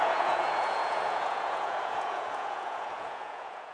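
Arena crowd cheering and applauding, fading out steadily.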